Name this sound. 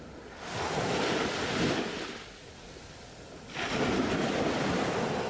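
waves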